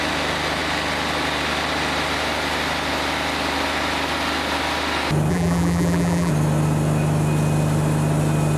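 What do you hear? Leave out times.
Wood-Mizer LT40 Wide portable band sawmill running steadily as its band blade saws lengthwise through an American beech log.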